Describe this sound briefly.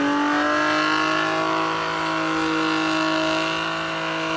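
A car doing a burnout: the engine held at high revs with the tyres spinning, making one continuous loud sound whose pitch drifts slowly up and down.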